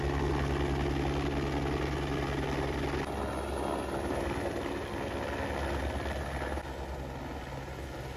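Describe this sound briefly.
Helicopter running close by: a loud, steady rotor thrum with a fast chop in the bass, shifting abruptly in tone a few times.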